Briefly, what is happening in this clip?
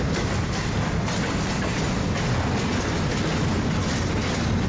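Double-stack intermodal freight train rolling past: the container well cars' wheels clacking over the rail joints in a steady, loud stream.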